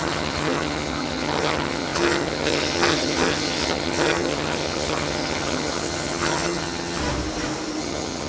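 Steady machine hum and hiss of a surface-mount (SMT) assembly line's pick-and-place machines running, with a few steady tones and scattered short clicks and rattles in the first half.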